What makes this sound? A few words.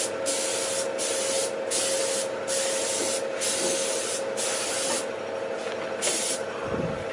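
spray gun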